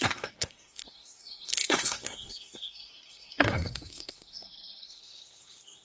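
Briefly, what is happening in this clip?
Black plastic toy train track sections being handled, fitted together and set into sand: four short scraping, clicking bursts. High bird chirps repeat throughout in the background.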